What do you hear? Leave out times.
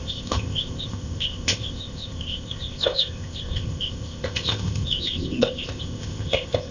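A brood of chicks a couple of weeks old, peeping in short, high calls over and over, with scattered sharp clicks and a faint low hum underneath.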